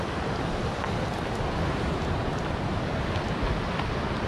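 Steady wash of sea surf on a rocky shore, with wind buffeting the microphone and giving a low rumble.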